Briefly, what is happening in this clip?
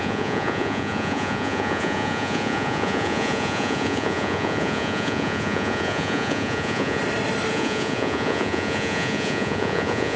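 Diesel freight train led by CP 9824, a GE AC4400CW, passing a level crossing.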